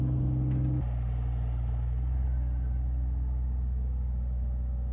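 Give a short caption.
Diesel engine of a compact earthmoving machine running steadily.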